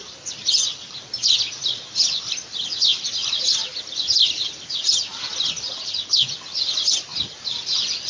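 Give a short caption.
Small birds chirping.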